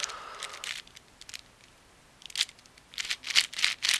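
Plastic clicks and clacks of a Meffert's holey megaminx being turned by hand, sparse at first, then a quick run of clicks in the second half.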